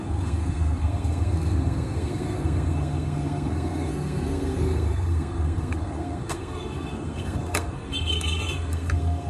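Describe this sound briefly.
A steady low background rumble with scattered sharp clicks and taps as a laptop's bottom panel and parts are handled.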